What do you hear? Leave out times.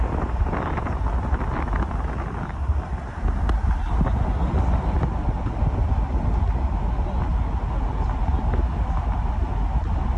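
Car driving at speed, with steady, loud road noise and low wind rumble on the microphone.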